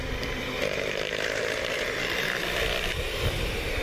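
Electric hand mixer running steadily, its whisk beaters churning muffin batter in a bowl.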